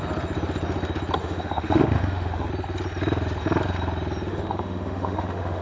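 Small motorcycle engine running steadily at low speed on a dirt track, with a couple of louder knocks and rattles about two and three and a half seconds in.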